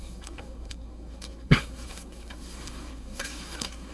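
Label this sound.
room tone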